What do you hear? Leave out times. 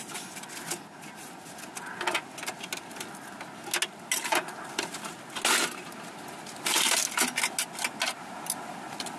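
Irregular metal clinks, clicks and rattles from hand tools and loose parts as a window air conditioner is taken apart for scrap.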